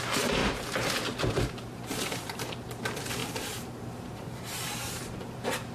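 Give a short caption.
Styrofoam packing being pulled away and a plastic bag rustling as a boxed printer is unpacked.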